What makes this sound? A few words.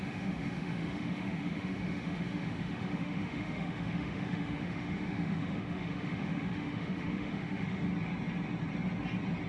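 machine hum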